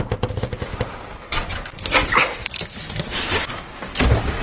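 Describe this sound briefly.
Unwrapping a refrigerator: a box cutter slitting and tearing its plastic packaging, with dense scraping, crackling and knocks.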